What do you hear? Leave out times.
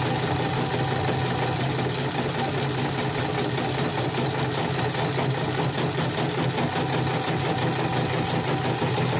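CNY portable embroidery machine stitching a test design with a steady, rapid needle rhythm.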